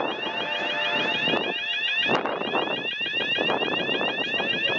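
Level crossing bells ringing rapidly as steam locomotive A2 986, a Victorian Railways A2-class 4-6-0, passes at speed with its exhaust beating fast. A held whistle-like tone sounds for about a second shortly after the start.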